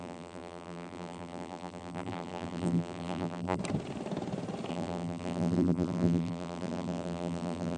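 Small solar-powered drawing machine buzzing and rattling as it shakes itself across the board, its pen legs tapping rapidly on the paper and plywood. The buzz grows louder about five and a half seconds in, with a few sharper clicks about two and a half and three and a half seconds in.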